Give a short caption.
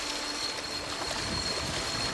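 Wind rumbling over the microphone, with small lake waves lapping and splashing against shoreline rocks.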